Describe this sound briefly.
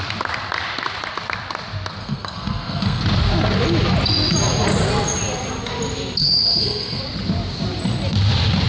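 Basketball being dribbled on a hardwood gym floor.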